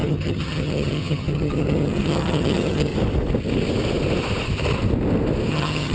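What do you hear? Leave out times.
Wind rushing over the microphone of a ski camera during a fast downhill ski run, a loud, steady rumble.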